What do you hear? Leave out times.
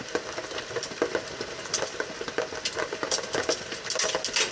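Light scattered pattering and taps.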